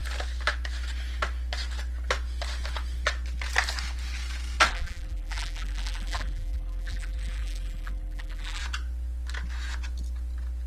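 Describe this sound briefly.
Trading-card box and pack wrapping being torn open and crinkled, in bursts of rustling and small clicks.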